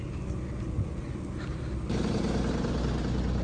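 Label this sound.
bus engine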